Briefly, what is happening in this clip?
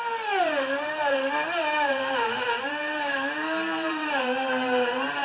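Electric router with a straight cutting bit running as it cuts through OSB wall sheathing, guided along the framing to cut out a window opening. Its high whine sags and recovers in pitch several times as the load on the bit changes.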